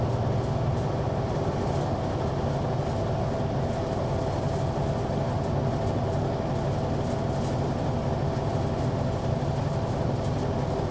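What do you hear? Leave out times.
Inside a 2004 Neoplan AN459 articulated transit bus moving along at a steady pace: its Caterpillar C9 ACERT diesel engine runs steadily under road noise. A low drone carries a constant thin tone, with no gear changes or braking.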